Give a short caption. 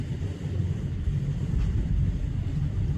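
Engines of a passing trawler-style motor yacht running with a low rumble, mixed with its wake washing and wind on the microphone.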